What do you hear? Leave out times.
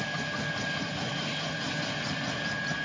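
Kaman K-MAX K-1200 helicopter's turboshaft engine spooling up.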